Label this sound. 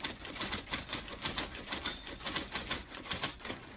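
typewriter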